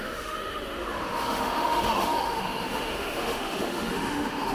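Electric motor and geartrain of a 6x6 RC rock crawler whining as it climbs over rocks, the pitch shifting a little with the throttle.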